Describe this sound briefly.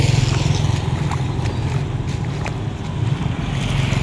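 Rainwater running into a curb-side drain inlet through its metal grate, with splashing as a hand clears trash from the bars. A steady low noise of street traffic runs underneath.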